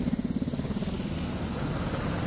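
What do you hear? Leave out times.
UH-60 Black Hawk helicopters' twin turboshaft engines and rotor blades running, a loud steady rotor-and-turbine sound.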